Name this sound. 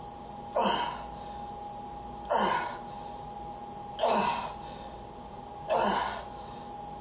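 breathing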